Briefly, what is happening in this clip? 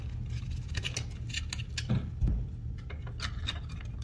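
Small metal parts clicking and knocking against the metal case of a 1970s flashlight as its inside is fitted together and the lid closed, in scattered irregular clicks.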